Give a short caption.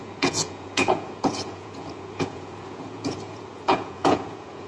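Wooden spatula clacking and scraping against a non-stick kadai while stirring a tomato and dried red chilli mixture.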